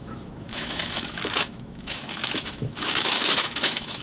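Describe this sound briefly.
Thin pages of a well-worn Bible being leafed through by hand: a run of papery rustles and crinkles as page after page is turned.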